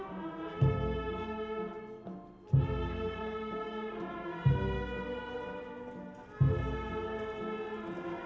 Dingli, Malta - passion play, procession, marching band
Dingli, Malta, marching band playing during a passion play procession.
(SD702, AT BP4025)